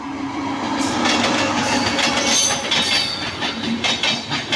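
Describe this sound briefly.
Electric freight train approaching at speed.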